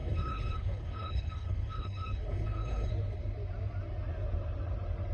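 A vehicle's reversing alarm beeping, one high beep about every two-thirds of a second, stopping about three seconds in, over the low rumble of idling vehicles.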